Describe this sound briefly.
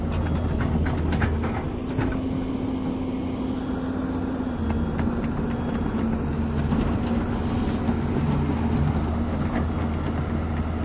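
Hyundai 210 crawler excavator's diesel engine running steadily at close range.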